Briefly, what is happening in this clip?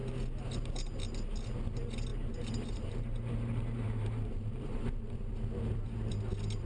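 Turbocharged BMW E36 M3's straight-six engine heard from inside the cabin: a steady drone with road and wind noise, its pitch stepping up or down a few times as the revs change.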